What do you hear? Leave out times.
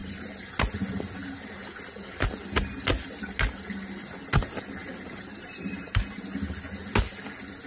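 A series of sharp knocks or strikes, about a dozen at irregular spacing, over a steady hiss.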